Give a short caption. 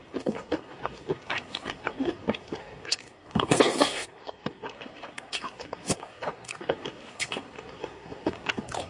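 Close-miked chewing and biting of crispy fried chicken with rice and greens: frequent wet mouth clicks and crunches.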